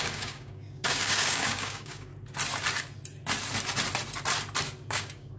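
Baking paper and aluminium foil crinkling and rustling in irregular bursts as they are spread and tucked over a roasting pan, with short pauses between handlings.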